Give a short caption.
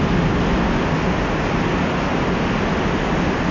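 Heavy tropical rain pouring down, a dense steady hiss of downpour.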